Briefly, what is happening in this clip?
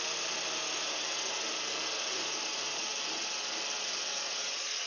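Angle grinder grinding along the edge of a steel patch panel in a jeep's rear wheel well, a continuous loud grinding with a high motor whine.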